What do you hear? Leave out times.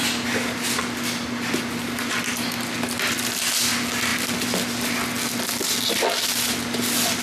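Tissue paper crinkling and rustling in repeated bursts as it is handled and stuffed into gift bags, over a steady low hum.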